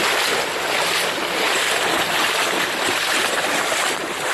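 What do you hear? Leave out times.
Steady splashing and sloshing of shallow floodwater as dogs run through it and a person wades through it.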